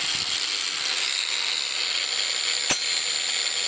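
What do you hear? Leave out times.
Lightweight angle grinder with a metal, wood and concrete cutting blade, starting abruptly and running with a steady high whine while cutting into a metal spacer held in a vise.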